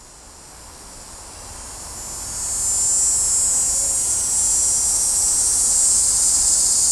Soundscapes > Nature
Cicadas Close
Field Recording of some close cicadas
Bug, Natural, Recording, Nature, Day, Cicada